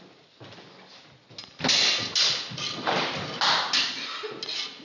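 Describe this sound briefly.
Rapier and sabre blades clashing in close sparring.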